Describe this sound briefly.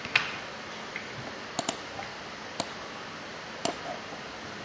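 Computer mouse clicking.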